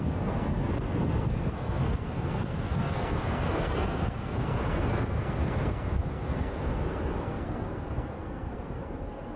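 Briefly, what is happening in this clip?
Wind buffeting the microphone on a moving motor scooter, with road and engine rumble underneath.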